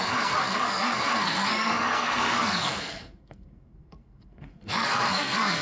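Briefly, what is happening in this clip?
Electric drill with a roughly 4 mm bit drilling out a stripped balisong pivot screw.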